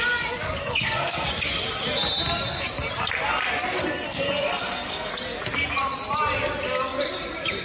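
A basketball bouncing on a hardwood court during play, short knocks scattered through, under a steady background of indistinct voices from players and spectators, echoing in a large gym.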